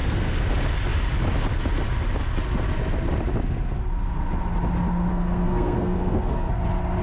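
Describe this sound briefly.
Lotus sports car heard from inside the cabin on track at speed, its engine pulling hard up through the revs with heavy wind and road noise. The engine pitch climbs, drops back at a gear change, and climbs again.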